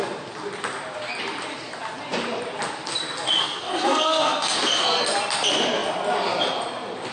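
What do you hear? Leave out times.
Table tennis ball rallies: sharp, hollow pings of the celluloid ball struck by paddles and bouncing on the table, coming in runs with short gaps, over background chatter that echoes in a large hall.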